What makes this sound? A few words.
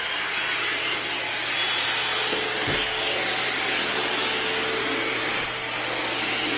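vacuum mop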